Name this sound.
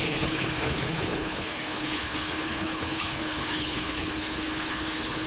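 motor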